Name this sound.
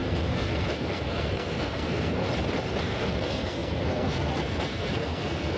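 freight train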